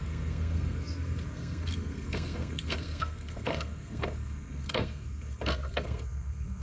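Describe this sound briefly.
24-inch trials bike hopping and balancing across a stack of loose wooden pallets.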